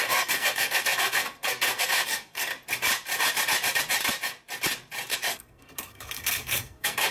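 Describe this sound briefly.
Hacksaw cutting through a double-walled stainless steel drink bottle: quick back-and-forth rasping strokes of the blade on the metal, broken by a few short pauses. The steel is hard enough that the sawyer thinks it is probably wearing out the hacksaw's teeth.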